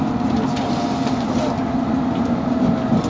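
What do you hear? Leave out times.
London Underground Metropolitan line train heard from inside the carriage in a tunnel.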